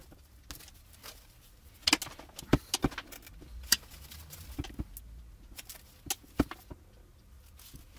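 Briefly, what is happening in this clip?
Scattered clicks and knocks of a car headlight's plastic housing and lens being handled and pressed together on a table.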